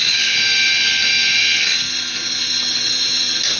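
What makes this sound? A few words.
case prep tool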